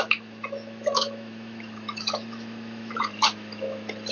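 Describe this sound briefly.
Backhoe loader's diesel engine running steadily, with irregular sharp knocks and rattles of soil clods and stones as the bucket digs out the pile hole.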